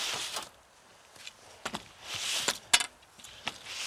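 Snow being swept off solar panels with a long pole: faint swishes of sliding snow, with a few short knocks of the pole against the panels.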